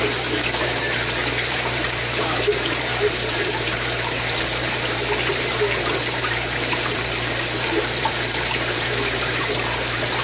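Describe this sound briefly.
Water trickling steadily in a fish-keeping setup, over a low steady hum, with a few small clicks.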